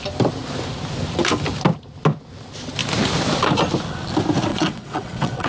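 Wooden hive frames knocking and clattering as they are handled in and around a steam wax melter barrel: irregular sharp knocks, with a brief lull about two seconds in.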